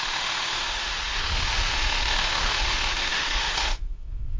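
A handheld power tool cutting through a sagebrush bush at its base, running steadily and then cutting off abruptly about four seconds in.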